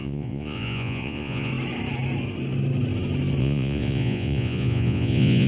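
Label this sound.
sheep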